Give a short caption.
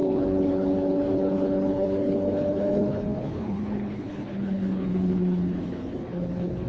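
Sport motorcycle engines running hard at steady high revs alongside, with road noise. The engine note holds and climbs slowly.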